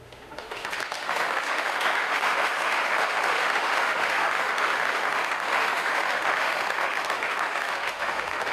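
Audience applause. Many people clapping, building up about half a second in, holding steady, and dying away near the end.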